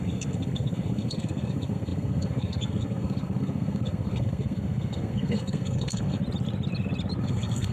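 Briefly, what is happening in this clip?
Small fishing boat's engine running steady and low.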